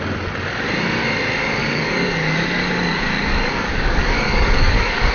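CFMoto 800 motorcycle engine pulling away and gathering speed, its note rising about a second in, with low wind rumble on the microphone building toward the end.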